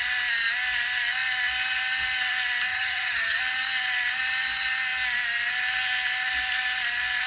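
Rechargeable, gravity-operated electric pepper grinder's small motor running continuously as it grinds peppercorns on its fine setting. It gives a steady high whine that dips slightly in pitch now and then.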